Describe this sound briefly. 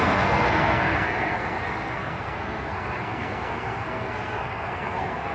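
Boeing 757 jet airliner on landing approach.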